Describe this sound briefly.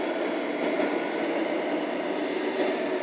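Steady engine rumble from a radio-controlled Tamiya scale truck, running without change in pitch or level.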